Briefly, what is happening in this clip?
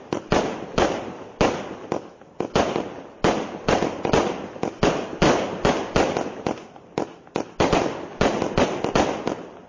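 A 100-shot fireworks cake firing in rapid volleys of sharp shots and crackling bursts.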